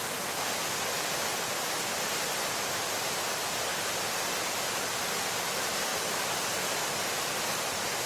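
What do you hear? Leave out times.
Waterfall in heavy flow, foaming whitewater pouring over rock in a loud, steady, unbroken rush.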